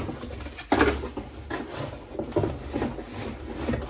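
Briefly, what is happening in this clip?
Handling noise from unpacking cordless vacuum cleaner parts: plastic attachments and packaging rubbing and rustling, with irregular sharp knocks.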